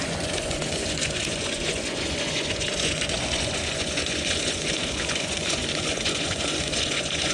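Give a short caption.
Wind blowing over the microphone as a steady outdoor hiss.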